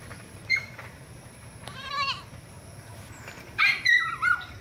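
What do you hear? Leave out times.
A goat bleating close by: several short, wavering calls.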